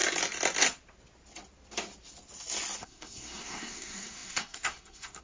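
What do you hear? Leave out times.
Paper sheets being pulled off a wall and handled.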